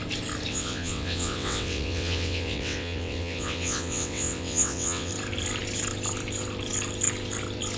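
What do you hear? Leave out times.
Water from a garden hose spraying and splashing onto a wet dog's coat in an irregular patter, with a few sharper splashes, over a steady low hum.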